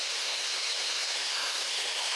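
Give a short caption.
Sgwd yr Eira waterfall: the steady rush of falling water and spray.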